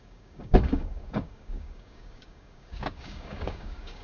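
Thumps, clicks and rustling of someone getting into the driver's seat of a parked Mercedes CLA. A sharp thump comes just under a second in, then a smaller click, then softer knocks and rustling near the end.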